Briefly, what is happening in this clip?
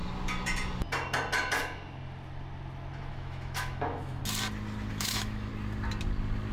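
Metal clinks and knocks as a steel pipe is handled and fitted against a metal roof frame.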